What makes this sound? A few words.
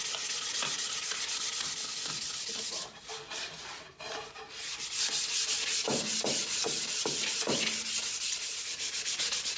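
hand sanding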